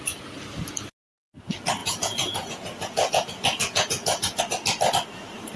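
Eating rice by hand: a quick run of wet, sticky clicks and smacks, several a second, coming after a brief gap of silence about a second in.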